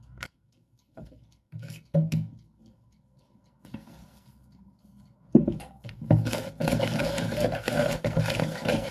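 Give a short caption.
Electric hand mixer whirring as its beaters work an egg mixture in a plastic bowl, with the beaters rattling against the bowl.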